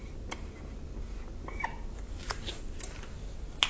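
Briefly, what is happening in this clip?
Marker writing on a whiteboard: faint scattered taps and a few short squeaks of the felt tip on the board.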